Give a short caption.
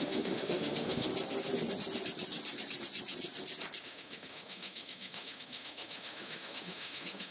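Hand-sanding a spring-steel knife blade with a sanding block.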